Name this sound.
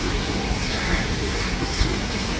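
bird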